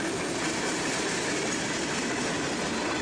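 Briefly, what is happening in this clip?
A freight train's cars rolling past close by at speed, a steady rumble of steel wheels on the rails.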